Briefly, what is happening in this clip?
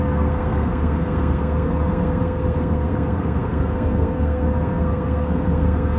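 Airbus A320 cabin noise in flight from a window seat: a steady low rush of engines and airflow with a constant hum tone.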